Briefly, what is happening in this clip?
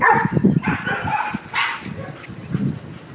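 German Shepherd puppy giving several short, separate barks, nervous of a plant pot moving in the wind, with gusts of wind buffeting the microphone.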